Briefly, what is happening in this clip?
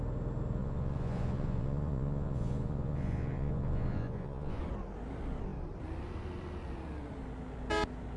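Road traffic.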